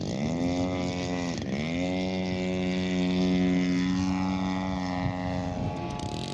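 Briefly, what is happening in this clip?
Engine and propeller of a giant-scale RC model warbird, revved up and down several times. The pitch drops sharply and climbs back again and again.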